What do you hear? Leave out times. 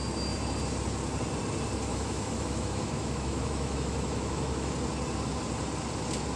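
The inside of a moving city bus: the steady running noise of the engine and road heard in the passenger cabin.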